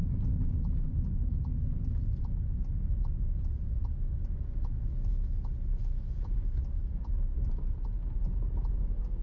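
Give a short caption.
VW T6.1 campervan driving along a country lane, heard from inside the cab as a loud, steady low road-and-engine rumble.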